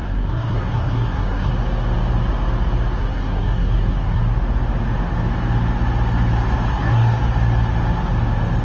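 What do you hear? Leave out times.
Diesel train engines at a station platform.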